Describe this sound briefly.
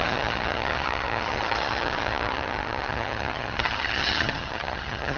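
Ice hockey skate blades scraping and carving the ice as the skater moves, a steady hiss.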